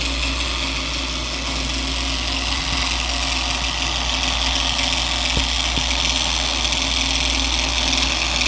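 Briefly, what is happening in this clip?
Tiny 612 motor and homemade gearbox of a supercapacitor-powered micro model plane whirring steadily as they spin a 45 mm propeller.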